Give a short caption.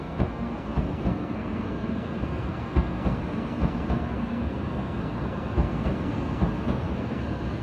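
N700A Shinkansen bullet train arriving at the platform, the cars rolling past close by with a steady rumble.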